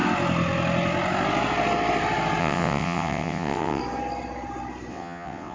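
Massey Ferguson 375 tractor's diesel engine labouring steadily under heavy load, pulling a 13-tine cultivator with the hitch lever fully down so the tines cut at full depth. The engine grows fainter in the last couple of seconds as the tractor pulls away.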